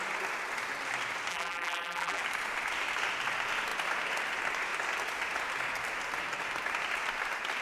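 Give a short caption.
Audience applauding with dense, steady clapping.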